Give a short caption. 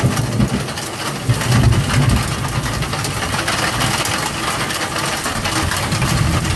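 Hail and rain falling hard onto a wooden deck and the ground around it, a dense steady patter.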